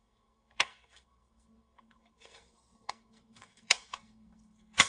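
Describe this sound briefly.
Plastic clips of a laptop's keyboard deck clicking and snapping loose as a sharp tool pries the top case along its edge: a long irregular run of sharp snaps.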